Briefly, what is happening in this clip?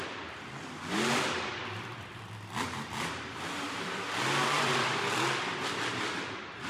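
Monster truck engines revving in repeated bursts, the pitch climbing and dropping about half a dozen times as the trucks drive on the arena's dirt floor.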